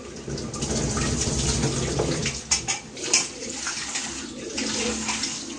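Tap water running into a steel bowl of rice while a hand swishes and rubs the grains to wash them. A few sharp knocks stand out about two and a half seconds in.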